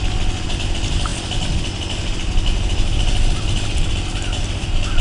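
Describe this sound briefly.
Four-wheeler ATV engine idling steadily.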